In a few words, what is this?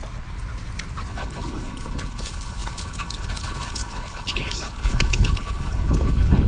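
dog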